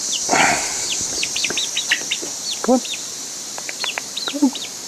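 Young chickens peeping over and over in short, high calls, with a couple of lower squawks about three seconds and four and a half seconds in.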